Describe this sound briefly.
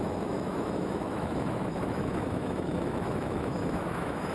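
DJI F550 hexacopter's brushless motors and propellers running in flight: a steady buzz with a faint low hum, mixed with wind rushing over the onboard camera's microphone.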